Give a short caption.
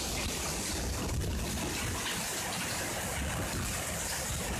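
Heavy rain pouring onto a flooded road: a steady, dense hiss of drops splashing into standing water.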